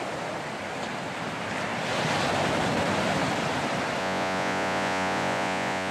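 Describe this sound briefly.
Small ocean waves breaking and washing up the shore.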